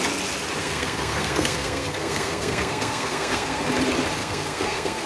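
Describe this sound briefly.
Märklin H0 model train running on the layout's track: a steady, quiet rumble and hum of wheels and motor.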